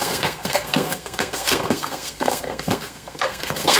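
A small cardboard mailing box being handled and opened by hand: a string of irregular taps, scrapes and rustles of cardboard and paper.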